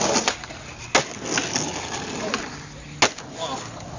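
Skateboard wheels rolling on concrete, with three sharp clacks of the board hitting the ground: pops and landings of tricks.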